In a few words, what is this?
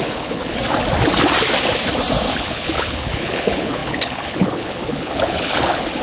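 waves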